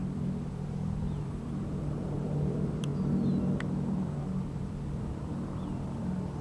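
B-17 Flying Fortress bomber flying overhead, its four Wright R-1820 Cyclone radial engines making a steady low drone.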